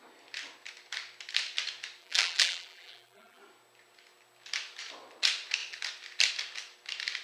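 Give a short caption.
Dayan Guhong 3x3 speed cube being turned fast by hand: rapid runs of plastic clicking and clacking in bursts, broken by short pauses.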